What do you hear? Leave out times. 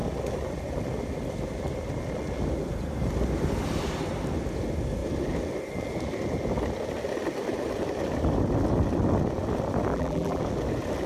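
Skateboard wheels rolling over rough, cracked asphalt: a steady rumble, with wind buffeting the microphone.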